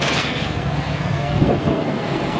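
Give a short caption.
A motor running steadily, with scattered knocks and clatter.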